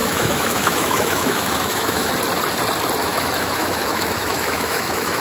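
Small outlet creek of a lake running steadily over and between boulders, a continuous rushing with no breaks. The creek is at low water, the level down about a foot.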